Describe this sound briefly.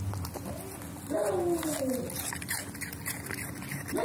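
Labrador chewing a piece of apple.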